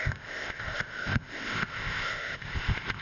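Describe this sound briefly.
A 125cc two-stroke kart engine at racing speed, heard from a helmet camera: its pitch climbs as the driver accelerates, drops back when he lifts for corners, and holds a long steady high note along the straight. Wind noise rushes over the microphone throughout.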